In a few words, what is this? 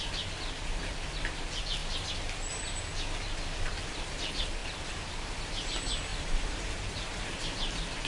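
rain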